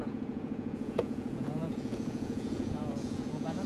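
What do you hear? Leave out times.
A steady engine drone with a fast, even pulse runs throughout, under scattered distant voices and three sharp knocks.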